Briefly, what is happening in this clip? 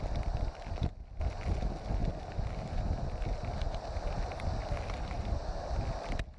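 Hailstorm: hail and heavy rain pelting down in a loud, steady roar, with wind buffeting the microphone.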